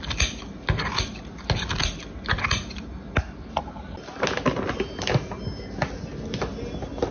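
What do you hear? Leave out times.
A kitchen knife chopping on a cutting board.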